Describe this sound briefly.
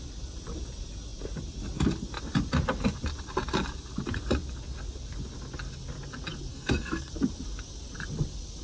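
Plywood platform panels knocking and bumping as they are handled and laid down in a car's cargo area.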